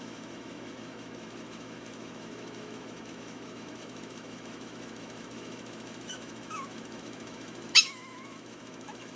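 Yorkshire terrier puppies giving a faint short squeak about six and a half seconds in, then one sharp, loud yelp about a second later, over a steady low background hum.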